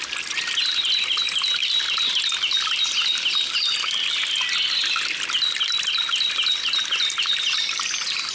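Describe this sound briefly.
Water trickling steadily.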